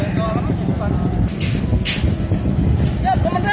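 Small motor scooter engine running at low speed as it pulls away, a steady low rumble, with brief voices over it.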